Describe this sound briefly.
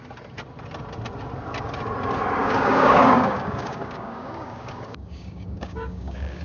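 A road vehicle passing close by, heard from inside a car.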